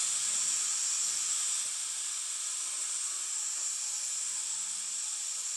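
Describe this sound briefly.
Pressure cooker whistle on the gas.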